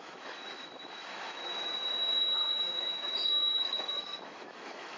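Passenger train's steel wheels squealing against the rails on a curve: a steady high-pitched squeal over the rumble of the rolling cars, stopping about four seconds in.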